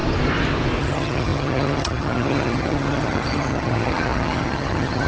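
Steady low rumbling background noise, with one sharp click about two seconds in and a few faint short chirps near the end.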